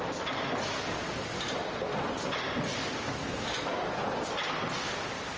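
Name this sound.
tray former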